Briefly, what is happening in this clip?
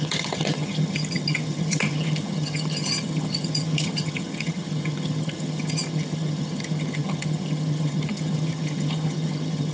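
Domestic cat eating dry kibble from a plate: faint, irregular crunches and clicks as it bites and chews.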